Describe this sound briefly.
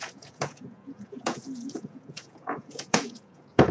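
Clear plastic shrink-wrap being peeled off a trading-card box and crumpled in the hand: a run of irregular crinkles and crackles.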